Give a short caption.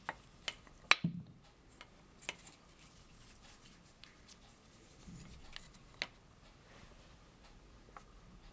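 Turned wooden pieces knocking and clicking as they are handled and set down on the lathe bed.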